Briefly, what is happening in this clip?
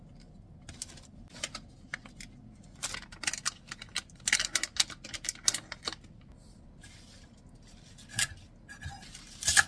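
Kitchen food preparation: a knife cutting kale on a wooden chopping board.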